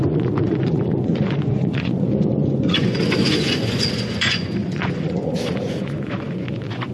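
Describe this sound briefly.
Low roar of an F/A-18 fighter jet flying away, fading steadily, with scattered clicks.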